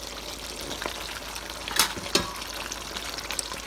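Butter chicken sauce simmering in a nonstick pan: a steady hiss with small bubbling pops. About two seconds in come two sharp knocks, close together.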